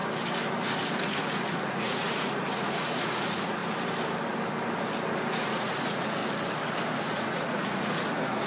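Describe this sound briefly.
Plastic bag and newspaper crinkling and rustling in irregular bursts as hands handle soft egg masses inside the bag.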